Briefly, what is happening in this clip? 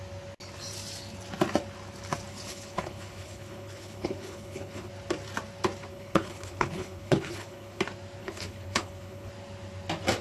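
Soaked rice being tipped from a plastic container into a large metal pot of chicken stock: a run of scattered clicks and knocks from the container and pot, with a brief hiss of grains falling, over a steady low hum.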